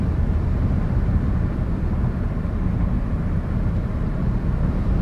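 Steady low rumble of even background noise with no distinct events, like a vehicle or aircraft drone.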